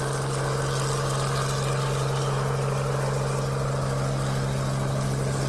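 Robinson R44 helicopter taking off and flying away, its piston engine and rotors running as a steady low hum over a rushing noise.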